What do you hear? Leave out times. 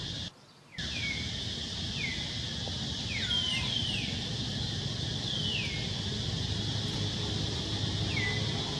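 Steady drone of insects.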